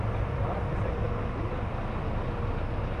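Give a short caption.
Busy city-street traffic: cars and double-decker buses running past at close range.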